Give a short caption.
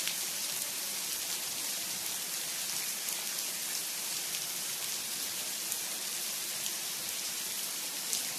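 Steady rain falling on a grassy lawn, bare soil and a concrete path: an even hiss with scattered drop ticks.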